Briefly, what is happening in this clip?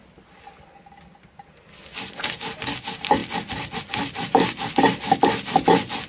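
Stone mano (metlapil) pushed back and forth over a stone metate, crushing cooked nixtamal corn kernels on the first, coarse breaking pass: a rough scraping full of small crunches.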